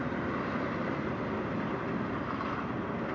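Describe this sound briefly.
Diesel semi-truck engines running: a Peterbilt car-hauler tractor moving slowly at low revs over a steady wash of other truck engines, with a few brief sharp noises.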